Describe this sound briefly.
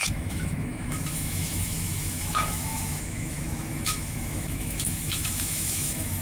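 Food frying in hot oil in a wok: ginger garlic paste.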